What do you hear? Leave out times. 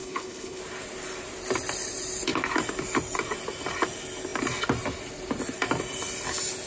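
Garden pressure sprayer rinsing the plastic detergent-drawer housing of a washing machine: water spray hissing and spattering, with many irregular sharp clicks and taps against the plastic.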